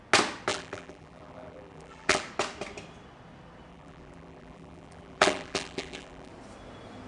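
A new Bridgestone car tyre hit three times over, each time in a quick run of three impacts that get weaker and closer together, each with a short tinny ring. This jangly 'khyan khyan' ring is what the shop takes as a sign the tyre will make more road noise than the Yokohama.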